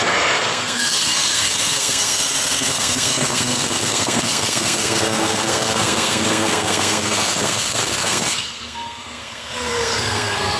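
Handheld angle grinder starting up and grinding steel for about seven seconds, then switched off, its whine falling as the disc spins down.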